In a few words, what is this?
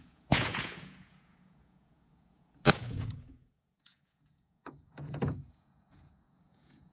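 rifle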